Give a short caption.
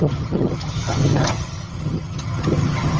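International D190 eight-cylinder diesel engine of a 1987 International S1700 truck idling steadily.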